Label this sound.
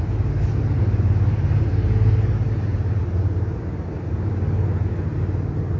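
rumble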